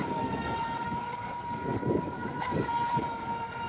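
FT011 RC speedboat's brushless electric motor whining at one steady high pitch while the boat runs flat out on the water.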